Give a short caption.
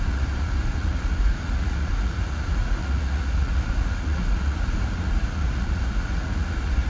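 FlowRider sheet wave: a thin sheet of pumped water rushing steadily over the ride surface right at the camera, a loud, unbroken rush with a heavy low rumble.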